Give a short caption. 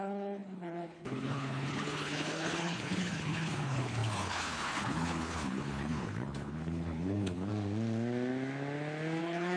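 Peugeot 106 N2 rally car engine revved hard through the gears in several separate passes, the pitch climbing in each gear and dropping at every shift or lift off the throttle, the sound cutting sharply from one pass to the next.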